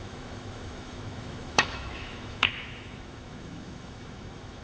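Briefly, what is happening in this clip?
Snooker balls clicking.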